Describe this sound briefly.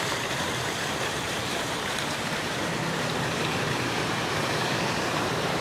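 Steady, even outdoor rushing noise at a constant level, with no separate knocks or calls standing out.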